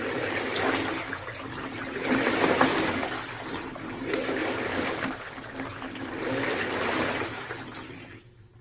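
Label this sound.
washing machine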